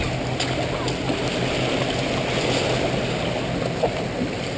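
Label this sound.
wind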